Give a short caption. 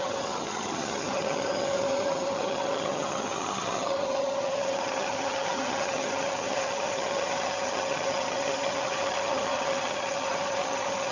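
Vacuum cleaner running steadily.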